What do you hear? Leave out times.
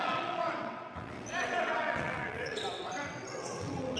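Live basketball play in a gym: the ball bouncing on the hardwood court, sneakers squeaking on the floor and players calling out, all echoing in the large hall.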